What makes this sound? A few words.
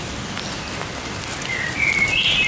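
hedgehog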